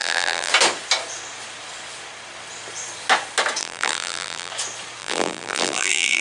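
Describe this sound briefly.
Scattered metal clinks and knocks of hand wrenches working the nuts and bolts of a race car's front suspension and steering linkage, loosening them for removal.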